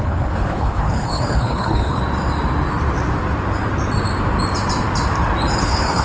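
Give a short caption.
Insects chirping, high-pitched, in short repeated pulsed trains over a faint steady background hiss and rumble.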